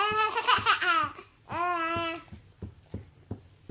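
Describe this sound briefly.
A baby laughing and babbling in four spells, one a held high squeal.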